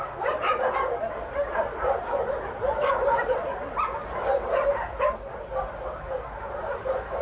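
Many dogs barking and yipping at once, an overlapping chorus of short calls that goes on without a break, with a person laughing at the start.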